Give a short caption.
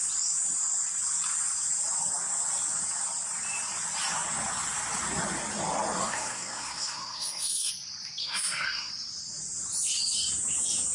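Steady, high-pitched chorus of insects calling continuously in the background.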